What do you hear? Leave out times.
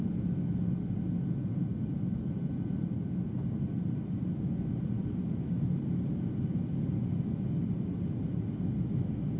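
Steady cabin noise inside a Boeing 737-800 in flight: the CFM56 jet engines' even low hum under a rush of airflow, holding the same level throughout.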